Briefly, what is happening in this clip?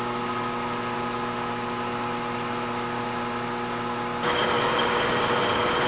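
Metal lathe running steadily while turning a small brass part, a motor hum with several held tones that steps up and down in level a few times.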